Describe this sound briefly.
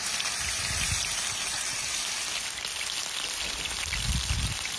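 Liver slices and cherry tomatoes frying in oil in a frying pan.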